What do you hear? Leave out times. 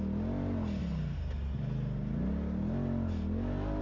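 Polaris RZR side-by-side engine running under load, heard from inside the cab.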